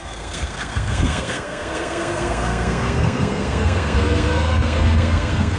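Refuse truck engine running, getting louder over the first few seconds, with a faint whine that rises slowly in pitch.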